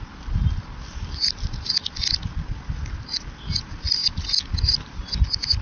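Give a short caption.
Small plastic beads clicking against each other and a clay bowl in irregular clusters of sharp clicks as they are scooped up by hand and pushed into a rubber balloon, with a low handling rustle underneath.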